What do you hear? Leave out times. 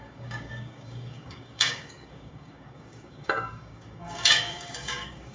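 Metal square-tube pieces of a shoe bench frame knocking and clinking against each other as they are handled and fitted together. There are about seven sharp knocks spread out.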